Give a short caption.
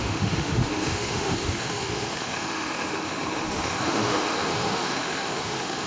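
Mitsubishi Montero Sport 3.0 L V6 idling cold with a steady clatter from the timing belt: the timing belt tensioner was left loose, and the owner traced the noise to the shifted tensioner rubbing on the plastic timing cover and the belt slapping for lack of tension.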